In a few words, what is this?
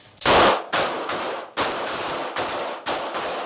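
pistol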